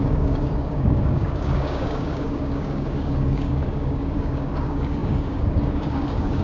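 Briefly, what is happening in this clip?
A boat engine running with a steady low hum, with wind buffeting the microphone.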